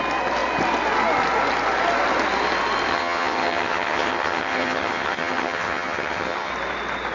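Large arena crowd applauding and cheering, a dense steady wash of clapping with scattered voices, dying down near the end.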